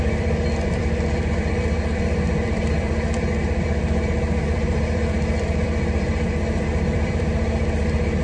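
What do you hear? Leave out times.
Heavy rain falling steadily, with a constant low hum beneath it.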